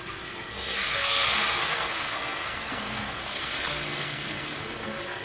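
Apem batter poured into a hot, oiled small wok, sizzling loudly about half a second in and slowly fading, with a second, weaker sizzle about three and a half seconds in.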